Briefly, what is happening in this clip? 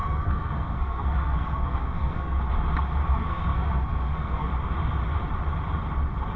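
Steady wind rumble on a helmet camera's microphone while riding a bicycle, an even low rush with no distinct events.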